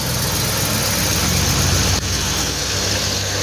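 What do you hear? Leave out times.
Classic cars driving slowly past one after another, each engine giving a steady low note that rises and fades as it goes by.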